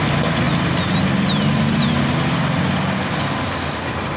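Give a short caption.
Low, steady jet engine noise from a Boeing 777-200F freighter's GE90 turbofans as it climbs away after takeoff, slowly fading as the aircraft recedes.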